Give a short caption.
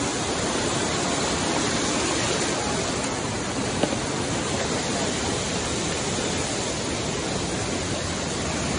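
Creek water rushing steadily over granite cascades and small falls.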